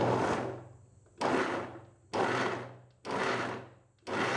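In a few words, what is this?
mixer grinder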